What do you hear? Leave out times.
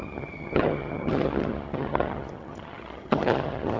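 New Year's Eve fireworks and firecrackers going off continuously.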